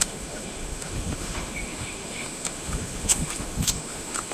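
Close-up crunching and chewing of a bite of raw green mango, sharp crackly clicks scattered through. A few faint bird chirps in the background.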